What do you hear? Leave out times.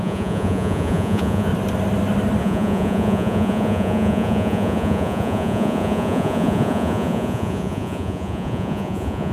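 Scania 164L 580's 16-litre V8 diesel running, heard from inside the cab on a descent.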